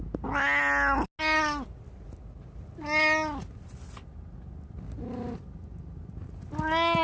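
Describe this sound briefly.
Tabby cat meowing close up.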